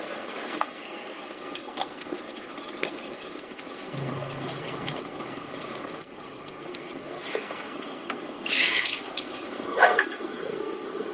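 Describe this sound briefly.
Raw chicken pieces handled and dropped into an aluminium cooking pot: soft wet slaps and light clatter against the metal.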